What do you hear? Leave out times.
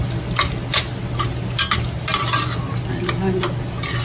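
A metal spoon stirring chunky beef stew in a stainless steel pot, clinking and scraping against the pot at an irregular pace.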